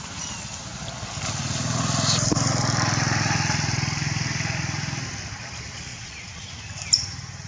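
Engine of a passing motor vehicle: a low, pulsing hum grows louder over a couple of seconds, holds, then fades away. A brief sharp high sound comes near the end.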